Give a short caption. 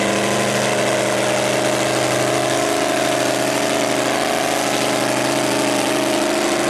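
Lifted Chevy Silverado mud truck's engine running hard through open exhaust stacks on the hood. It revs up at the launch.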